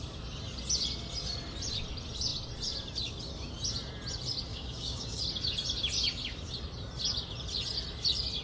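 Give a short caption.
Birds singing, a busy chorus of quick high chirps and trills.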